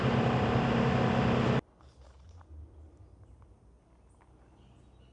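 Bus engine and road noise heard from inside the bus, a steady drone that cuts off abruptly about one and a half seconds in, leaving only a faint, quiet background.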